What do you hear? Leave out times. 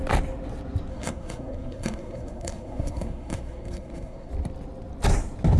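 Cordless jigsaw with a long blade cutting through the camper's 2.5-inch high-density foam roof.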